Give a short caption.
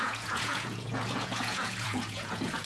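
Young Khaki Campbell ducks splashing in a shallow plastic kiddie pool, the water sloshing steadily with frequent quick splashes as they dip their heads and flap.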